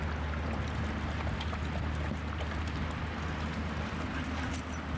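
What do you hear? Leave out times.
Dogs lapping water from bowls.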